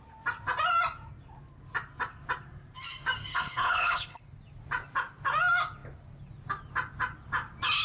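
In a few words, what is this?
rooster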